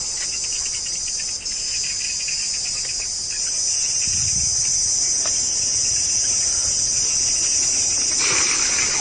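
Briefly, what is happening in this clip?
Steady, high-pitched chirring of an insect chorus, crickets, without a break.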